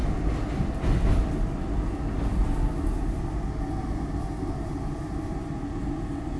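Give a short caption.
SEPTA Market-Frankford Line subway car slowing into a station, heard from inside the car.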